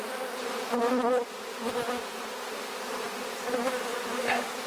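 Honeybees massed on the front of a hive, buzzing in a steady hum, with now and then a single bee buzzing close by, its pitch wavering.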